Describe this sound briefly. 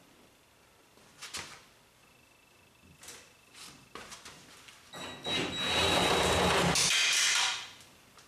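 Knocks and clatter of metal parts and hand tools as a car body is stripped down.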